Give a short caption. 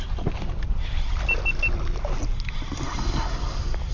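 Wind buffeting the microphone in a steady low rumble.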